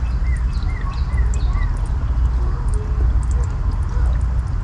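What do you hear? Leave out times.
Water bubbling and dripping in a bucket of worm-casting compost tea as an air pump blows air through clear tubing into it, over a steady low hum.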